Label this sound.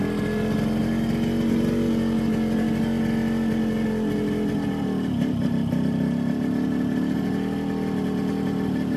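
motorcycle engine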